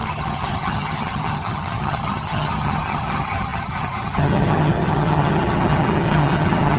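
Dump truck engine running low and steady, then about four seconds in it suddenly steps up to a louder, steady higher-revving run as the hydraulic hoist lifts the loaded bed to tip the sand.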